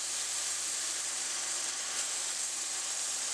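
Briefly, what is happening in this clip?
Homemade belt sander driven by a repurposed water-pump motor, running with a steel rod held against the abrasive belt: a steady hiss of sanding over the motor's hum.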